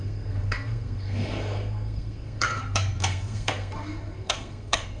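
A caged white-rumped shama making a string of sharp clicks, about six in the second half, over a steady low hum.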